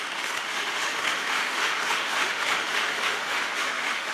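Large audience applauding steadily, a dense spread of many hands clapping.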